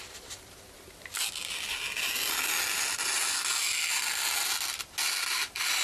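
Freshly Scandi-sharpened Mora Companion knife slicing through a sheet of printer paper, the sharpness test of the new edge. After a light tick about a second in, the edge makes a steady scratchy hiss as it cuts, with two brief breaks near the end.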